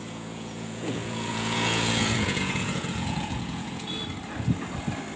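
A motorcycle engine running as it passes close by, growing louder to a peak between one and two seconds in and then fading. A short sharp knock sounds about four seconds in.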